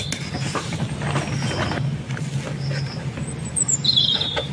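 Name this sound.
trowel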